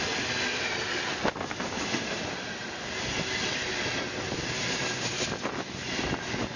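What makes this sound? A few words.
freight train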